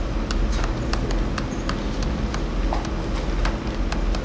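Light, irregular taps and clicks of a stylus tip on a touchscreen as a number is handwritten, about two or three a second, over a low steady hum.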